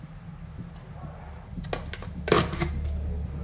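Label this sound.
frying oil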